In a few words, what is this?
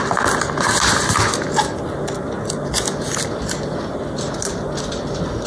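paper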